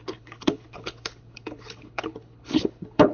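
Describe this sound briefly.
Upper Deck Premier hockey card box and foil pack being handled and cut open: foil and cardboard crinkling and tearing, with many short clicks and knocks.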